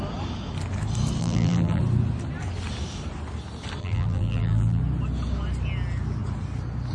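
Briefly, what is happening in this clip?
Outdoor ambience.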